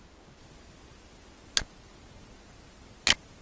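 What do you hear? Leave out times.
Six computer mouse clicks.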